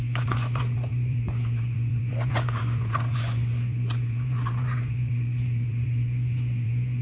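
Handling of oracle cards: small clicks, taps and rustles of card stock as a card is drawn and stood upright in a card stand, stopping a little over halfway through. A steady low hum sits underneath.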